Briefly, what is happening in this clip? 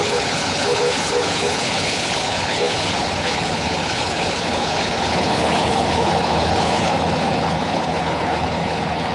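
Steady car and wet-road traffic noise heard from inside a vehicle in heavy rain.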